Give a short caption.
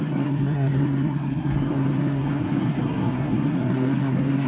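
Komatsu PC200 excavator's diesel engine running steadily, its drone shifting pitch slightly a couple of times, as the machine sits bogged in wet sand.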